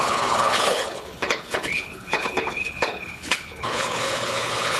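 Horizontal metal-cutting band saw running and cutting aluminum tube. For about three seconds in the middle the steady running drops away, leaving clicks and knocks and a thin high squeal, then the saw's steady sound comes back.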